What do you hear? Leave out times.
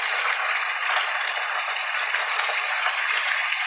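Heavy rain falling steadily on grass, pavement and the porch, an even hiss.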